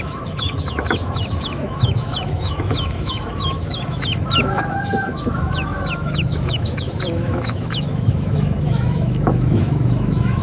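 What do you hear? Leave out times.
Ducklings peeping.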